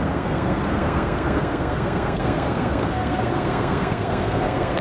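Steady rumbling noise of a moving vehicle, dropping out for a moment near the end.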